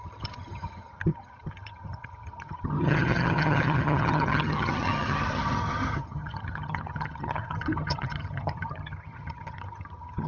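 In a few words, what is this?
scuba bubbles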